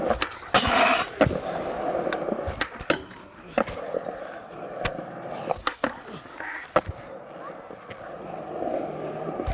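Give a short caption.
Skateboard wheels rolling on concrete, with repeated sharp clacks of the board popping and landing.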